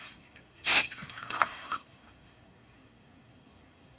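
A single short hiss from a small aerosol body-spray can, sprayed once for a fraction of a second about a second in.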